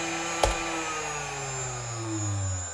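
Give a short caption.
A 1.5 kW air-cooled GDZ-80 spindle driven by a frequency inverter.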